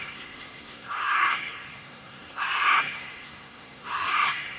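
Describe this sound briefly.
Sulphur-crested cockatoo screeching.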